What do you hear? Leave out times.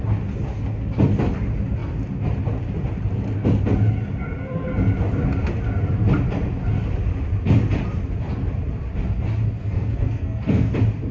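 Iyotetsu 3000 series electric train running along the track, heard from inside the front car: a steady low hum of the moving train.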